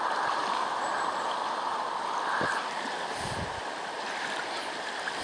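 Shallow river running over a stony bed: a steady rush of water, with two soft low thumps about halfway through and near the end.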